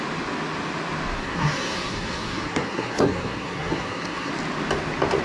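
Screwdriver and small screws clicking and tapping against a motherboard being screwed down onto its mounting board, with a brief rustle about one and a half seconds in and one sharp click about three seconds in, over a steady hiss.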